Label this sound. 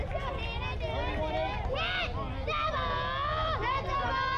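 crowd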